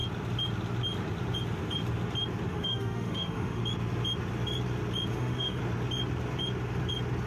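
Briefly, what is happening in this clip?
12-wheel diesel truck running steadily on the road, its engine a continuous hum.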